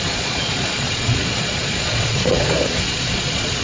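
Tap water running steadily from a faucet into a sink and over a hand: an even, continuous hiss.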